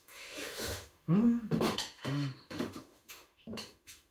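Metal spoons and chopsticks clicking against bowls and a metal tray as two people eat, with a stretch of mouth noise at the start and a few short hummed, pitched vocal sounds about one and a half seconds in.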